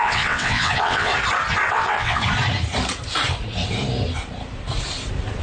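Two young dogs growling and snapping at each other as they square off in a scuffle, with yips among the growls.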